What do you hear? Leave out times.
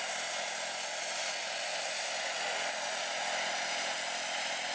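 Small turbine engine of an XXL radio-controlled EC-120 scale model helicopter, running steadily with a thin, high-pitched whine over the noise of the turning rotor while the model hovers low and sets down on the grass.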